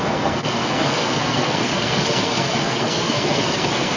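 Steady rushing of water gushing from a sheared high-pressure fire hydrant. Under a second in the hiss turns suddenly brighter, and a faint steady high tone joins it.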